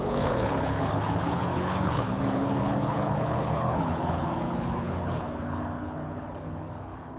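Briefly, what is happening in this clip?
Two supercharged V8s, a Dodge Charger Hellcat's and a Ford SVT Lightning pickup's, idle at the drag-strip starting line.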